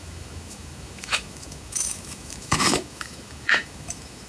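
A few light clicks and clinks from a plastic bottle being handled over a glass dish of slime, with a short rattle near the middle and the loudest, sharpest click about three and a half seconds in.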